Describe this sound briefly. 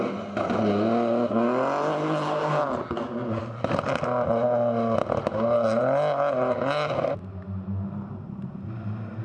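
Rally car engines at full throttle, the pitch climbing and dropping back with each gear change, several cars in turn joined by abrupt cuts.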